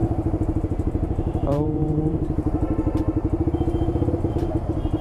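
Yamaha R15 V3's single-cylinder engine running steadily as the motorcycle is ridden slowly, its exhaust pulsing evenly. A short pitched sound rises and holds briefly about two seconds in.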